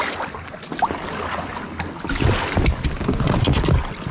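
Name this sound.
water lapping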